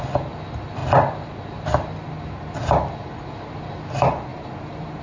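Kitchen knife slicing through a tomato and knocking on a wooden cutting board: six separate cuts at uneven intervals of roughly a second. The loudest knocks come about one, three and four seconds in.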